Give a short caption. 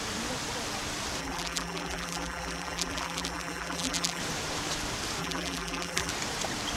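Steady rush of shallow river water spilling over a low weir in a concrete channel.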